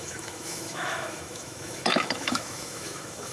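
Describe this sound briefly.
Roasted snail shells clicking and clacking as they are picked off a wire grill and handled.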